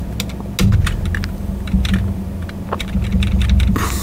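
Computer keyboard being typed on: faint, irregular key clicks, with one louder keystroke a little under a second in, over a low steady hum.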